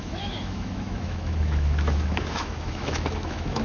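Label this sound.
car engine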